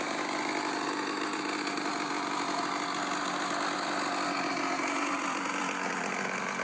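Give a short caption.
Dune buggy engine running steadily at idle.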